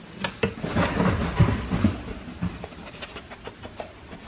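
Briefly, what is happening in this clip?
Stainless steel dog bowls knocking and clinking as they are set down on a freezer shelf.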